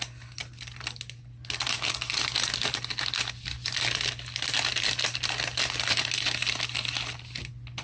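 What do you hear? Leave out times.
Clear plastic sleeve crinkling as it is pulled open and a bundle of paper die cuts is slid out of it. The crinkling comes in spells.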